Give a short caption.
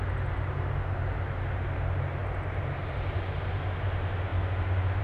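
Airbus A330 twin jet engines running at low thrust as the airliner rolls out and taxis after landing, a steady rushing drone over a low hum.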